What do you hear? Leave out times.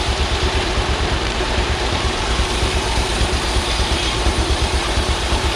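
Farm tractor engine running steadily with an even firing beat, driving a clapboard mill, with a steady mechanical noise from the mill's machinery over it.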